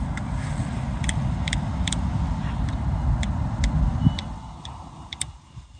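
DB class 628 diesel multiple unit approaching at low speed: a low diesel rumble that drops away about four seconds in, with scattered sharp ticks. Near the end a faint steady high squeal sets in as it brakes into the halt.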